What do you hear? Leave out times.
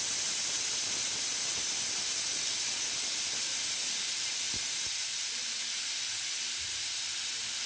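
Aluminium stovetop pressure cooker venting steam through its whistle vent with a steady hiss as the weight is lifted with a spoon to release the pressure after the first whistle.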